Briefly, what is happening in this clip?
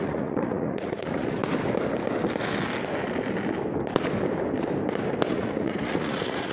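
Many fireworks going off at once: a continuous barrage of overlapping bangs and crackling, with no pause.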